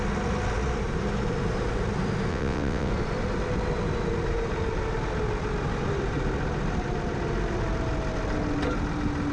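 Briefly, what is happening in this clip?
Massey Ferguson 399 tractor's six-cylinder diesel engine running steadily.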